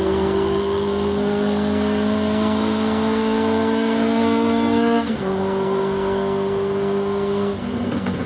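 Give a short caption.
Hillman Avenger race car's four-cylinder engine heard from inside the car under hard acceleration.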